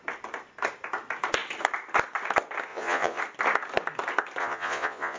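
A small group of people clapping by hand: applause that thickens after about a second and dies away near the end.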